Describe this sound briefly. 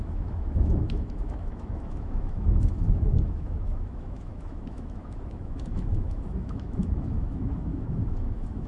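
Wood fire burning in a fireplace.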